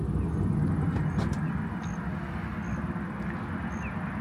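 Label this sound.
traffic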